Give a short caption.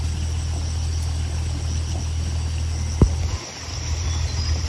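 Steady high-pitched insect chorus, crickets, over a constant low hum.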